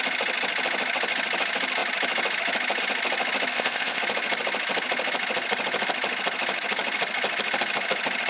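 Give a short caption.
Industrial automatic pattern sewing machine running continuously, stitching out a logo with a fast, even needle rhythm and no pauses.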